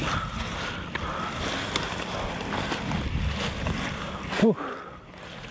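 Wind buffeting an action-camera microphone, with rustling and crunching of dry grass as a mountain bike is pushed up a steep grassy slope. A brief vocal sound rises in pitch about four and a half seconds in.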